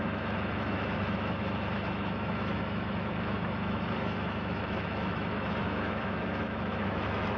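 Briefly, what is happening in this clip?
Aixam Mega Multitruck's small two-cylinder Kubota diesel engine droning steadily, heard from inside the cab while the van drives along.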